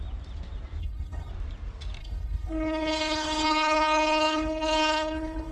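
Electric locomotive horn, heard from a train approaching out of view, sounding one long steady note that starts about two and a half seconds in and lasts about three seconds, over a steady low rumble.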